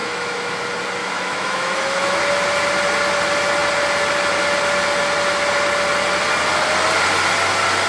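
PWM-controlled cooling fan of a Peltier mini fridge running, its whine and airflow noise stepping up as the fan speed is raised from 50% to 75% about one and a half seconds in and to full speed about six and a half seconds in.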